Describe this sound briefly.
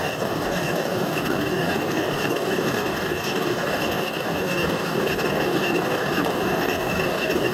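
Radio-controlled scale crawler trucks running slowly over snow: a steady mechanical whirring drone from their motors and drivetrains, wavering a little in pitch with the throttle.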